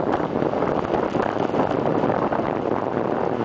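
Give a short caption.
Steady rushing wind noise on the microphone of a camera fixed to a bicycle's stem, from the bike's speed on a downhill run.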